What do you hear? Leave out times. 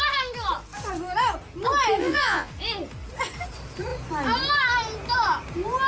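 A boy and a woman talking in play, in short phrases that rise and fall in pitch, with brief gaps between them.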